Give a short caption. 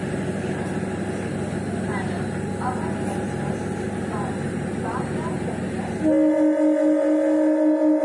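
Diesel engine of a DEMU power car running steadily at the platform.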